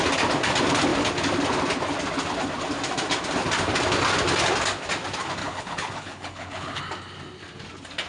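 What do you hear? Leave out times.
A loft full of domestic pigeons, Turkmen smooth-headed and Baku pigeons, cooing, with wings flapping as birds take off, fly and land on the perches.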